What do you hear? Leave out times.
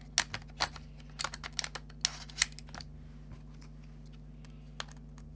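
Sharp, irregular plastic clicks and taps from a Canon EOS M50 mirrorless camera body being handled, its battery and memory-card compartment door flipped open and snapped shut.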